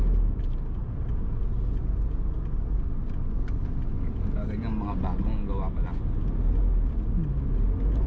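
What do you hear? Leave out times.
Steady low rumble of a car driving, engine and tyre noise heard from inside the cabin.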